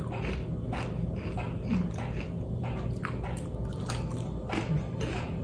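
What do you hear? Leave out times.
Tikka masala corn chips being bitten and chewed: a run of small, irregular crunches.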